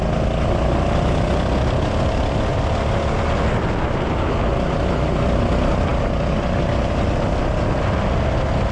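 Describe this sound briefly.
Go-kart engine running hard at racing speed, its note rising and falling slightly, over a steady low rumble.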